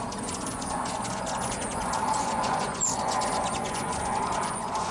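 Dozens of hummingbirds swarming a nectar feeder: a steady whir of many hovering wings under a constant stream of high, squeaky chips and twitters, with one sharper chirp about two and a half seconds in.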